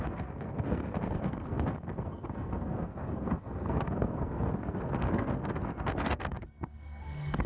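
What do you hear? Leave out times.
Wind buffeting the phone's microphone from a moving car, over road and engine noise.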